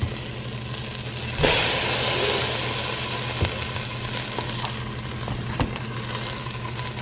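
Butter sizzling and crackling as it melts in a hot stainless steel pot. About one and a half seconds in, a fresh spoonful goes in and the sizzle jumps suddenly louder, then slowly settles, with a few light clicks of the spoon against the pot.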